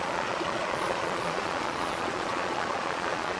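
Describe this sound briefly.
Shallow stream running over rocks: a steady rush and babble of water.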